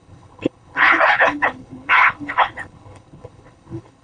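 A person laughing in a few short bursts, starting about a second in and again around two seconds in, in reaction to a joke.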